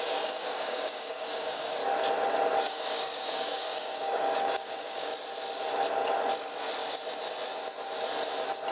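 Electric sanding machine running steadily while a small wooden stick is pressed against the abrasive, each side briefly sanded. The hiss of wood on sandpaper rises and falls over the motor's steady hum as the stick is lifted and turned.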